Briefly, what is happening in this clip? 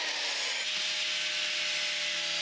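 Cordless circular saw cutting through plywood, its motor whining over the blade noise.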